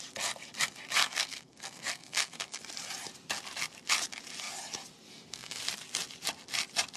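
A kitchen knife slicing through the crisp panko crust of a freshly deep-fried salmon katsu: a run of sharp, irregular crunches as the blade cuts down through the breading.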